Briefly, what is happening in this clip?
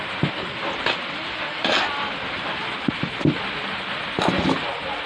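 Metal spoon stirring flour and other dry ingredients in a metal bowl, with irregular scrapes and clinks against the bowl's side.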